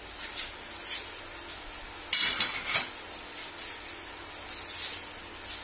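A few scattered light clinks and knocks of kitchen utensils and dishes being handled, the loudest about two and a half seconds in.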